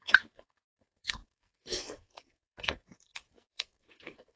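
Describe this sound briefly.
Close-miked eating sounds of a person chewing chicken: wet mouth smacks and clicks in separate bites with short quiet gaps.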